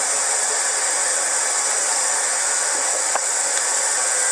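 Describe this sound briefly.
A steady, loud rushing hiss like air blowing.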